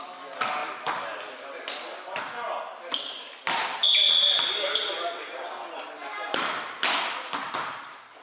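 Volleyball rally in a large echoing gym: several sharp slaps of the ball being hit, over players' voices. A high steady squeal lasts about a second, starting about three and a half seconds in.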